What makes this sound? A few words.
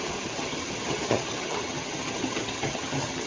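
rain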